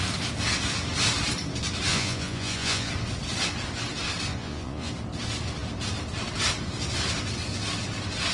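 Trampoline mat and springs sounding in a rhythm as two children bounce, about two beats a second, over a steady low hum.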